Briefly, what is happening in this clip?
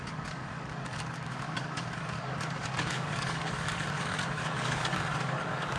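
Small gasoline engine running steadily under load while tall grass and brush are cut, with frequent crackling and snapping of stalks and sticks.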